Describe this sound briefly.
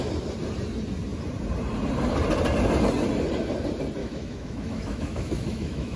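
Freight cars (covered hoppers and boxcars) rolling past close by.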